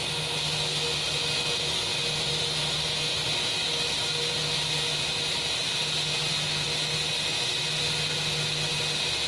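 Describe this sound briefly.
Jet airliner engines running steadily: a constant loud drone with a high whine and a low hum, without any change in power.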